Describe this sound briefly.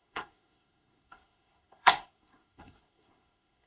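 Scattered small clicks, taps and knocks of hands working on a Pelco dome camera's plastic housing and small screws.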